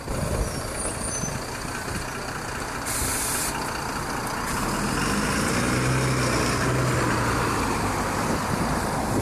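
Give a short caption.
City bus at a terminus.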